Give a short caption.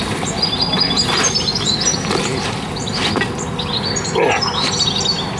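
European goldfinches singing: quick, high twittering phrases that come in repeated bursts with short gaps between them.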